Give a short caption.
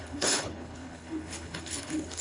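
Claw hammer striking a cedar blank, breaking off the waste blocks between band-saw kerfs.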